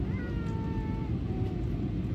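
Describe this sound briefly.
Steady airliner cabin noise from the engines and airflow during the descent, with a voice in the cabin making three drawn-out calls that slide up and down in pitch.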